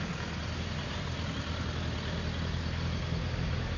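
Suzuki Bandit 1250F's inline-four engine idling steadily through its stock muffler.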